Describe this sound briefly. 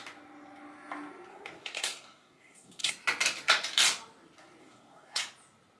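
A plastic shower shelf mount clicking and scraping against ceramic wall tile as it is handled and pressed into place: scattered sharp clicks.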